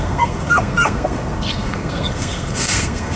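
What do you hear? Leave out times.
Very young Shiba Inu puppy, under four weeks old, whimpering in short high squeaks that bend in pitch.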